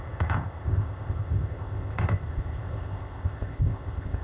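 Computer mouse clicks: two quick double clicks a second and a half apart, then a dull thump, over a steady low electrical hum.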